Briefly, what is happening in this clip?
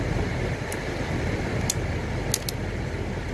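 Dry twigs being handled and stacked, giving a few small sharp clicks and snaps over a steady outdoor hiss.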